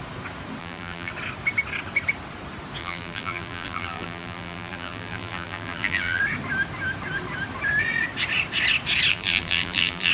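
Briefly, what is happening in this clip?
Chinese hwamei singing. Softer, scattered notes come first.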